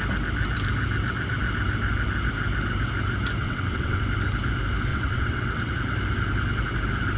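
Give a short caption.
Steady background drone of even high tones over a low hum.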